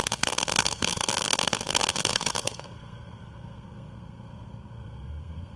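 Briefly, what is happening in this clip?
Consumer fireworks fountain (180°, P3112) burning.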